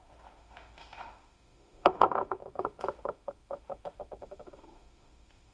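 A small hard object dropped and bouncing on a hard floor: one loud knock about two seconds in, then knocks that come ever faster and fainter as it settles, each with a short ringing tone.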